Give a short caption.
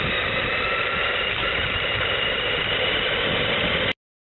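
Small electric RC truck's motor and gears whining as it drives, the whine gliding up and down with speed, over a rough rumble of its tyres on asphalt. Much of it is heard close up from a camera mounted on the truck.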